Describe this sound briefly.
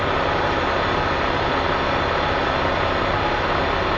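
1994 Ford Taurus 3.8-litre V6 engine running steadily at idle.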